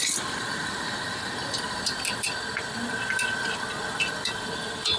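Scattered light clicks and taps of small metal parts being handled at a car's front brake caliper as the brake pad wear sensor lead is fastened. A short scrape comes near the start and a sharper click near the end.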